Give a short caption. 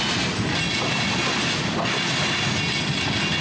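CN freight train's tank cars and boxcars rolling through a railroad junction, steel wheels banging over the crossing diamonds in an uneven clickety-clack, with a thin high wheel squeal at times.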